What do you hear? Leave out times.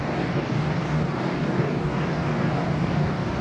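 Steady low hum of the car ferry Rokko's engines under a broad rush of wind and air on its open deck.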